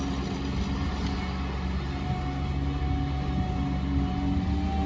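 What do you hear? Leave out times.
Bobcat MT85 mini track loader's 24.8 HP Kubota diesel engine running steadily while the machine drives and turns on its rubber tracks, the engine note shifting several times with load.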